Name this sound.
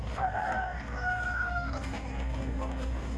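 rooster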